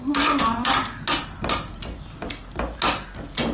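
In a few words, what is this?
spoon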